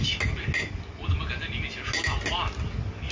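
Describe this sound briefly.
Cutlery clinking and scraping against dishes while eating: an irregular run of sharp clicks.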